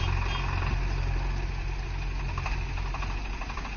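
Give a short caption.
Diesel engines of a JCB backhoe loader and a small farm tractor running steadily close by, a continuous low rumble with a faint steady high whine over it.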